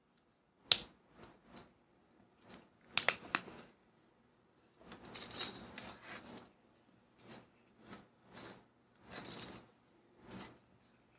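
Nylon paracord being handled and slid across a tabletop beside a tape measure: scattered faint rustles and light ticks, with a sharp click about half a second in.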